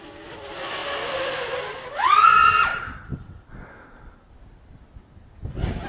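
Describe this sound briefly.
Quadcopter drone's motors and propellers whining overhead. The pitch rises and falls with the throttle.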